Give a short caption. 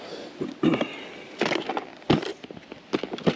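Fishing tackle handled while the bead and lure are changed.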